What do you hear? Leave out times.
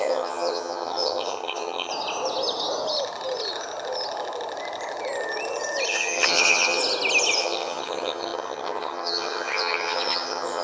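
Small birds chirping and singing in short high phrases over a steady outdoor background hiss.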